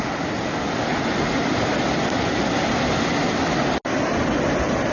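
Ocean surf breaking and washing up a sandy beach, a steady rushing wash of waves, broken by a brief dropout about four seconds in.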